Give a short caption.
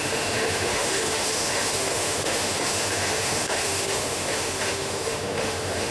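A metal spoon stirring and scraping thick radish halwa in an aluminium kadai, with irregular sharp clicks as it knocks the pan. The mixture sizzles steadily in the pan as it is stirred and cooked down until it turns thick.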